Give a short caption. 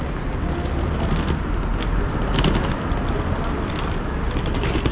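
Outdoor city street ambience: a steady low rumble with a few scattered light clicks and taps.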